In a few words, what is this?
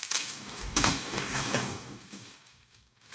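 plastic bag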